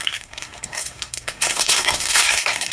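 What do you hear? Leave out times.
Clear cellophane packaging of a scrapbooking ephemera pack crinkling as it is opened and the die-cut pieces are pulled out.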